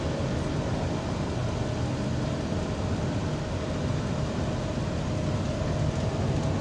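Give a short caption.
Bucket truck's engine running with its hydraulic pump whining steadily as the ETI aerial lift's boom is raised and swung out.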